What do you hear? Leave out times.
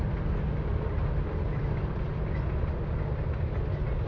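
Freight train with several diesel locomotives working, the engines' low drone over the rolling and clickety-clack of the cars on the rails. The sound slowly grows fainter as the train pulls away.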